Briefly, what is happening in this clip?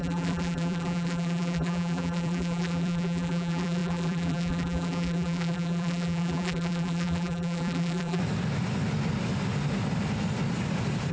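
KAI CC 206 diesel-electric locomotive running as it hauls a train of flat wagons, a steady low drone that holds level throughout.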